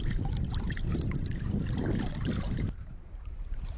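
Lake water sloshing and splashing right at a camera held at the water's surface as people swim. About three seconds in it cuts off suddenly to quieter lapping with a low wind rumble on the microphone.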